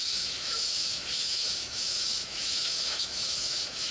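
A felt whiteboard eraser being wiped back and forth across a whiteboard: a run of dry, hissing rubbing strokes, about two a second.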